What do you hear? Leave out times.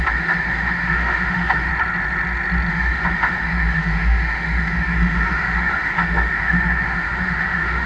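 Tractor-drawn field sprayer at work, heard from under its boom: a steady low drone of the tractor and sprayer running gear with the hiss of the nozzles spraying liquid fertiliser, and scattered light knocks and rattles from the boom.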